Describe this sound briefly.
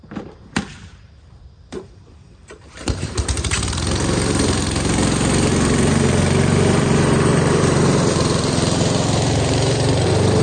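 A few clicks.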